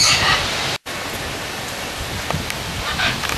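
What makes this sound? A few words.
bird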